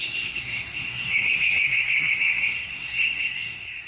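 Outdoor ambience with a small bird chirping: a rapid run of short, high chirps starting just over a second in and lasting over a second, with a few fainter calls around it, over a steady background hiss.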